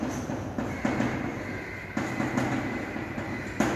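Chalk scratching on a blackboard as words are written, in a run of short scratchy strokes, with a thin high tone running under them from about a second in.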